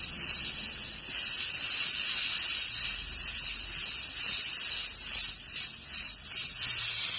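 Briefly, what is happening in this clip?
Natural gas and oxygen torch flame hissing steadily against a steel tube retort cylinder, heating it to drive mercury off gold amalgam.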